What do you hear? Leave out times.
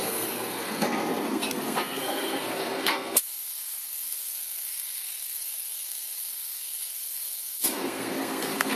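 CNC mill slotting aluminium with a half-inch high-helix carbide endmill spinning at 12,000 rpm under flood coolant.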